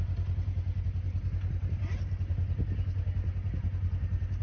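Side-by-side UTV engine running steadily, a low pulsing drone.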